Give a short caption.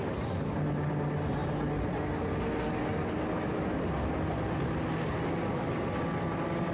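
Historic Porto tram running along its rails, heard from inside the car: a steady rumble and rattle of wheels on track, with a whine that shifts in pitch as the tram changes speed.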